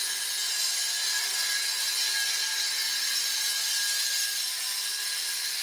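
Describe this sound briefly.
Angle grinder cutting through a rusty cast-iron boiler section, with a steady high-pitched grinding of the abrasive disc on iron.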